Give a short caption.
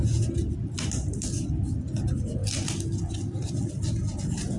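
Handling of artificial orchid stems and leaves as they are pushed into a moss-filled pot.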